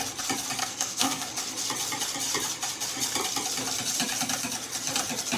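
Wire whisk beating soapy water in a stainless steel bowl to work up suds: a steady, quick swishing and sloshing with many small clicks of the wires against the metal.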